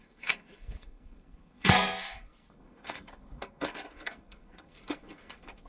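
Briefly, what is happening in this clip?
Sheet-metal parts of a portable wood stove clinking and clanking as they are handled and fitted together.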